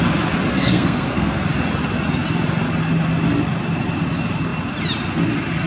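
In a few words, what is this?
ambient noise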